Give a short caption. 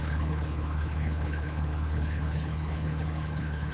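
Boat's outboard motor running steadily at low, idling speed.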